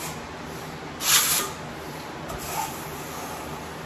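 Wide steel skimming blade scraping wet joint compound across a wall: one loud swish about a second in, with fainter strokes before and after.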